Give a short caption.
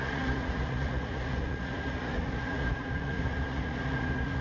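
Honda 90 four-stroke outboard motor running steadily at speed, pushing a small boat, over wind buffeting the microphone and the hiss of spray from the wake.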